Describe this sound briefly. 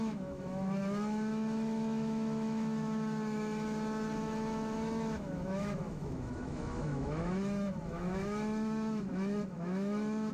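Arctic Cat Wildcat XX race UTV engine at high revs, heard from inside the cockpit. It holds a steady high pitch for long stretches.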